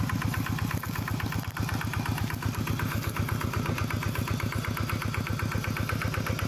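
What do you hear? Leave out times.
Two-wheel walking tractor's single-cylinder diesel engine running steadily with an even, rapid chug while it pulls a wooden trailer.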